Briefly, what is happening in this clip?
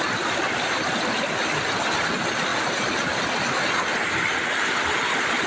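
Loud, steady rush of river water pouring over a low log weir, with no break or change.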